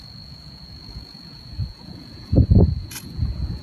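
A steady, high insect trill, typical of a cricket, runs unbroken throughout. A little past halfway comes a brief loud, low rumble, the loudest sound here.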